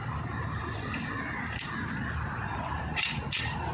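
Zigana Sport 30 bore pistol: a faint click about two seconds in, then two loud, sharp snaps about a third of a second apart near the end.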